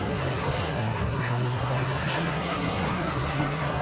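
Four-cylinder pro-stock race car engines running slowly in a pace line, a steady low drone, with people talking nearby.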